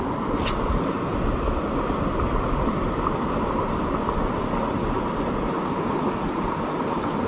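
Steady rush of a small mountain freestone creek running over rocks, with a single short click about half a second in.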